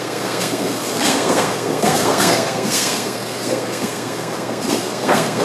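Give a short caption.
Bare feet stepping and shuffling on padded training mats, with several short soft knocks and scuffs.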